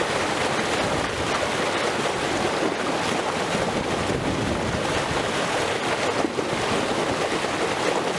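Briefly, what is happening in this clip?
Water cascading over a concrete fishway step at a river weir: a steady rushing and churning of white water, close up.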